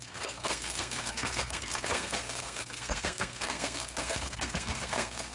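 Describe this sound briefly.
Plastic zip-top bag crinkling as it is shaken to mix the dry flour, cornmeal and seasoning breading inside.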